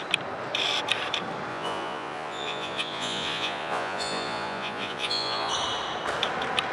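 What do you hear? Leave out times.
Tchoukball play in a sports hall: the ball and players give scattered short thuds and taps, and sneakers squeak briefly on the hall floor now and then.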